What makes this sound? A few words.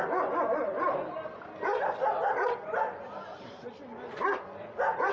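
dog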